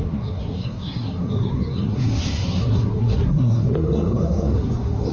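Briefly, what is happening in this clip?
Garden birds chirping in many short calls, with a few brief whistled glides, over a low steady rumble.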